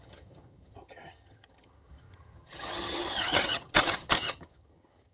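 Cordless drill-driver running for about a second, its pitch sagging as it bites, then three short trigger bursts: driving a sheet-metal screw into a galvanized steel duct fitting. Faint knocks of the duct being handled come before it.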